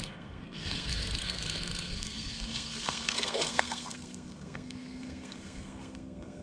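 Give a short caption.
A bass being reeled in on a spinning rod: the reel cranking, with water splashing at the surface as the fish is fought and lifted out.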